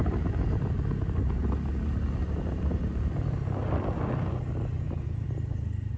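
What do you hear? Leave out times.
Small motorcycle engine running while riding along city streets.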